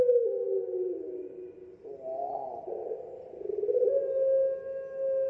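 Puter pelung dove (ringneck or Barbary dove) cooing, its characteristic drawn-out 'kuk gerukkk kwokkk' call. A long held coo slides down into a rolling, stepping descent, a short rougher note follows in the middle, and a second long coo begins about three and a half seconds in and starts falling near the end.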